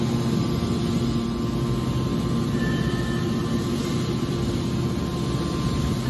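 Hydraulic scrap metal baler's power unit running with a steady, even hum.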